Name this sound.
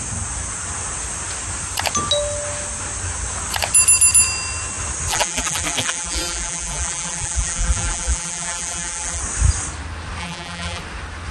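insects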